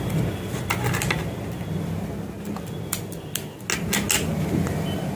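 A small paper packet being handled and unfolded by fingers: crisp paper crinkles and clicks in short clusters, about half a second in and again from about two and a half to four seconds in, the loudest near the end. A low steady hum runs underneath.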